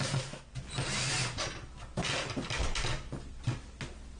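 Cordless drill driving screws into the bottom of a wooden dresser drawer in three short bursts, followed by a sharp knock as the drawer is handled.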